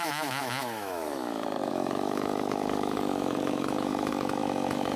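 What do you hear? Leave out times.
Two-stroke chainsaw ripping a log lengthwise into boards.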